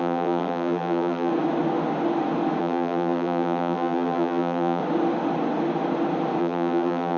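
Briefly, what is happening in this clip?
SGI Onyx2 graphics computer's cooling fans running: a steady hum with several constant tones.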